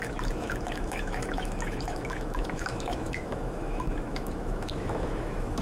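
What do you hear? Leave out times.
Vegetable broth poured from a carton into a measuring cup: a faint liquid trickle with small ticks and taps.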